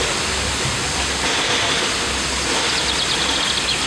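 Park fountain spraying and splashing steadily, an even hiss of falling water.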